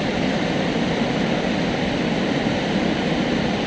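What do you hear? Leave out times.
Steady rushing of river water pouring over a concrete dam weir and churning below it.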